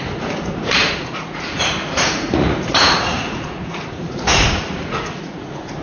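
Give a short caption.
Golf iron shots at a driving range: clubs striking balls off hitting mats, about eight sharp irregular cracks.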